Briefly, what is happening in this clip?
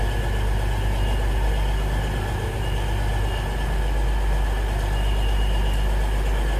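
Diesel train engine idling steadily with a constant low hum.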